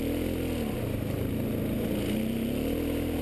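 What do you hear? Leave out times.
Honda 500 ATV's single-cylinder engine running as the quad is ridden, its pitch rising and falling again and again as the throttle is opened and eased off.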